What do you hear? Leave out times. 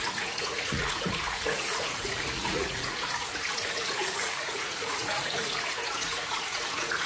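Steady, even hiss of running water, with a few faint small clicks over it.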